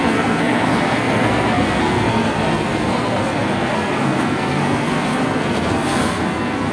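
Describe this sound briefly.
City street traffic: cars driving past, a steady rush of engine and tyre noise.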